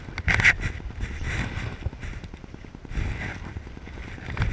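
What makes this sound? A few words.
rustling fabric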